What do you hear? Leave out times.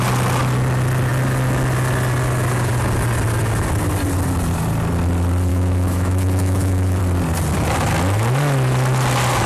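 Snowmobile engine idling steadily.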